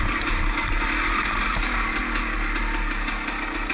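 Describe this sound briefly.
KTM dirt bike engine running under way, with a few sharp knocks from the bike over bumps.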